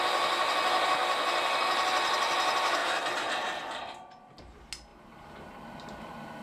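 Metal lathe running steadily, then switched off and spinning down about four seconds in. A sharp click follows about a second later, and a quieter low hum carries on after it.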